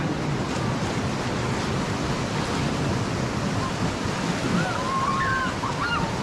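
Whitewater rapid running as a steady rushing roar. From about four and a half seconds in, people shout over it.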